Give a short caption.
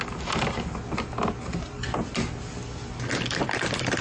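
Small metal hardware being handled.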